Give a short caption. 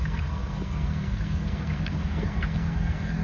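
Steady low rumble with faint, scattered light ticks over it.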